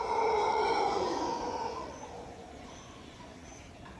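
Mantled howler monkey roaring: one long call that swells over the first second and fades out about two and a half seconds in.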